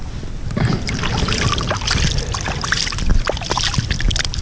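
Water splashing and sloshing as a collapsible wire fish keep net is dunked into shallow lake water, with many short clicks and rattles among the splashes.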